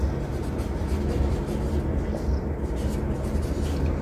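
Marker pen writing on a whiteboard: a series of faint strokes and rubs as words are written. A steady low hum lies underneath.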